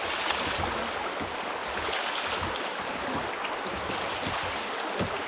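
Rushing water of a shallow, rocky river rapid, with splashes from kayak paddle strokes close by.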